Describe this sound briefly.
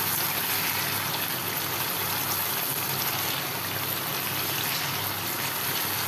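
Chicken pieces sizzling in hot ghee in a wok as a silicone spatula stirs them: a steady frying hiss. The masala is fully fried down (bhuna), with the ghee separated and risen to the top.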